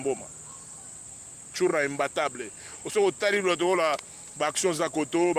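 A man talking in short bursts with pauses between them, over a steady high-pitched chirring of crickets.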